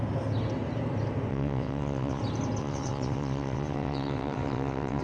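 Steady outdoor background noise with a constant low hum, and a few faint, short, high chirps scattered through it.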